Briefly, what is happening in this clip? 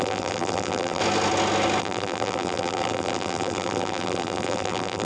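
Small metal lathe running with its chuck spinning a silver steel rod while a tailstock-held drill bores into the rod's centre.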